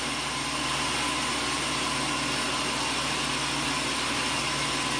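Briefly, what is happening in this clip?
Large band sawmill running steadily, its blade and drive humming at a constant pitch as a timber slab is fed through the cut.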